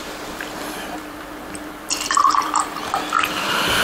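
A person taking a quiet sip of a mixed drink: a near-silent start, then small wet mouth clicks and slurps from about two seconds in, and a soft rising hiss near the end.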